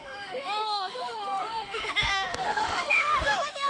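Several children's voices calling and chattering over each other, with a few short dull thumps partway through.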